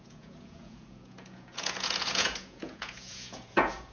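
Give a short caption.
A deck of cards shuffled by hand.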